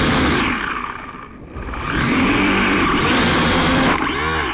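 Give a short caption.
A drone's electric motors and propellers running loud and close to the onboard microphone, their pitch wavering as the throttle changes.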